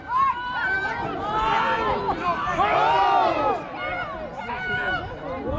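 Several voices shouting and calling over one another around a football pitch, building to a dense peak of overlapping shouts about one and a half to three and a half seconds in.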